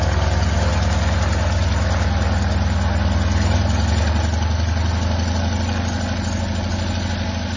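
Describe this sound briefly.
North American Harvard's Pratt & Whitney Wasp radial engine idling on the ground with a deep, steady note.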